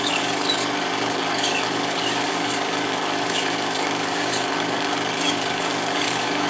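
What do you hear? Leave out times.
16mm film projector running: a steady mechanical clatter from its motor and film-pull mechanism.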